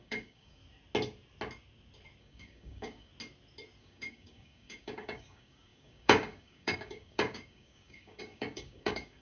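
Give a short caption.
Metal spoon clinking against a small glass bowl while soap and food coloring are stirred.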